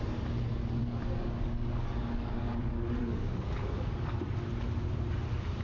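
An engine running steadily with a constant low hum.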